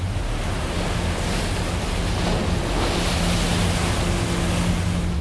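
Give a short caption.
Heavy sea surf breaking and washing against a rocky shore, a loud continuous rush.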